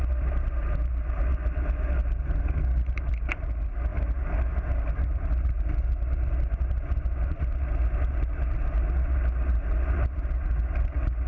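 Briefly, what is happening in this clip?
Wind rushing over a GoPro camera mounted on a road bike descending fast: a loud, steady, deep rush, with road and tyre noise underneath.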